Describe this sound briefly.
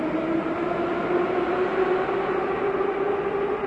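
A metro train pulling out of the station.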